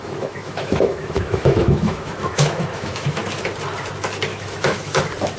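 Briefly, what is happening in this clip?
A Bengal kitten's claws and paws scratching and tapping as it scrambles about on a carpeted cat tree and blanket. The sound is a run of irregular sharp scratches and taps.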